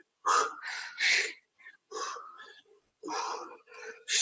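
A person breathing hard while doing reverse lunges: about seven short, forceful breaths in and out, in little clusters with brief pauses between.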